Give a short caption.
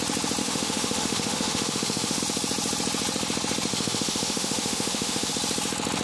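Stationary engine driving a circular sawmill blade at a steady run, the blade ripping a long plank of medang timber with a continuous high hiss over the engine's low, even chugging.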